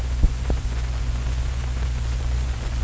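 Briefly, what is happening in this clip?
Old 16mm film soundtrack between lines of narration: a steady hiss and low hum.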